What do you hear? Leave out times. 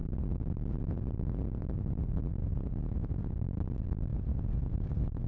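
Steady low rumble of a moving car's road and wind noise, even throughout, with no engine pitch or motor whine standing out.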